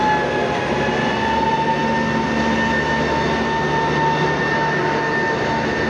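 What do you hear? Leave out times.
Electric-driven blower of a NEUERO GSD 280/270 pneumatic grain conveyor running with a steady high whine.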